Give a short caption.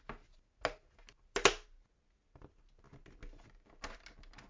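Hard plastic toy playset parts clicking and knocking as they are handled and fitted together.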